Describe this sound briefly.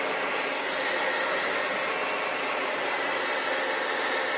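Radio-controlled model crawler dozer towing a model dump truck on a chain: a steady mechanical whine from its drive motors and gearing that wavers up and down in pitch.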